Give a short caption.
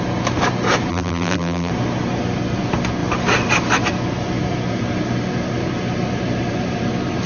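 A steady mechanical hum throughout, with scattered short clicks and scrapes of a stainless-steel blade against a metal roasting pan as a roast chicken is cut.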